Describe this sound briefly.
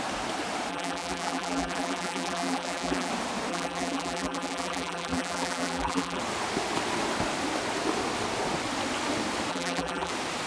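Steady rush of water from a waterfall and a mountain stream tumbling over rocks.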